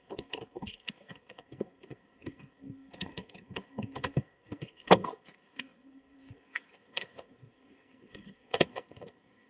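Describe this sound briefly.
Small metal parts clinking and clicking as they are handled, in irregular knocks and short rattles.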